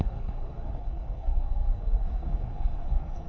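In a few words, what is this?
scooter ride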